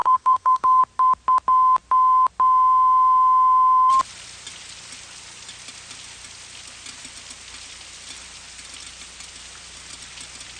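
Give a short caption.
A steady high test beep sounds first as about eight short pips.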